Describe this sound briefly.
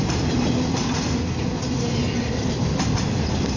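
Diesel locomotive horn sounding at close range.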